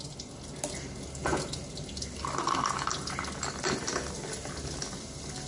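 Pineapple-mint juice poured from a jug into a glass of ice and 7up: a faint trickle and splash of liquid, with a few small ticks.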